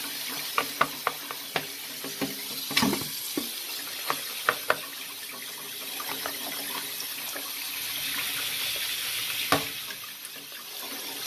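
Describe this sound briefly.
Kitchen tap running onto cut green beans in a plastic colander in a stainless steel sink: steady splashing water that swells and dips.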